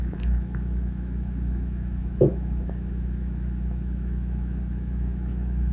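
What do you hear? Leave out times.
Two Sphynx cats play-fighting on a rug: a few faint soft knocks and scuffles.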